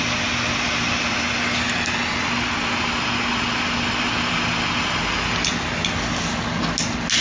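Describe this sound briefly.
Butane torch lighter flame hissing faintly while toasting a cigar's foot.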